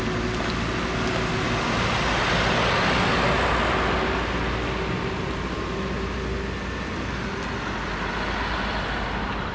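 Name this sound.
ride-on mower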